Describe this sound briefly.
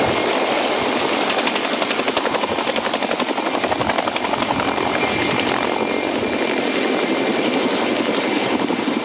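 Helicopter running close by: a steady high turbine whine over the rushing noise of rotor and downwash.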